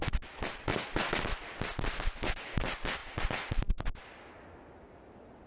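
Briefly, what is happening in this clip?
A firecracker strip (a 'machine-gun belt' of small firecrackers) going off.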